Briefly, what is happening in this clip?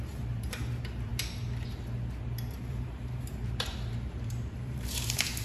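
Metal clicks and clinks as a hydraulic disc-brake caliper and its mounting bolts are handled and fitted onto a caliper bracket.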